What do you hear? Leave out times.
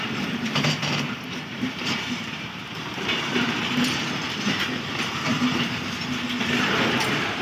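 Passenger coaches rolling past on the track, their wheels clicking and clattering irregularly over rail joints. A low hum comes in at times.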